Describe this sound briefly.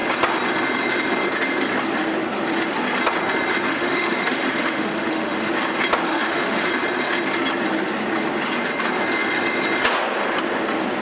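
Charcoal briquette press running: a loud, steady mechanical din from its drive.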